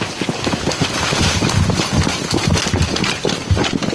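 Hurried footsteps through forest undergrowth: irregular thuds on the ground, several a second, mixed with the rustle and crackle of grass and leaves.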